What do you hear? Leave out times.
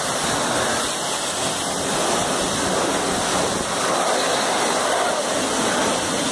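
IPC PW-C55 pressure washer running, with a high-pressure water jet hissing and spattering steadily against a motorcycle wheel and the wet concrete.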